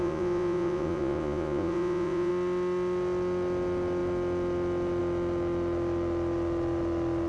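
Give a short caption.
Motorcycle engine at steady highway speed.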